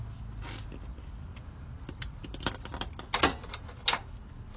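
Hand tools and loose metal suspension hardware clinking and rattling as they are handled, in irregular light clicks, with a few sharper clinks about three and a half and four seconds in.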